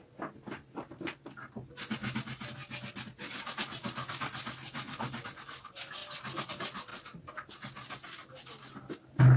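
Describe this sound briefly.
Hand scrubbing of a bathroom washbasin: fast back-and-forth rubbing strokes, broken by a few knocks.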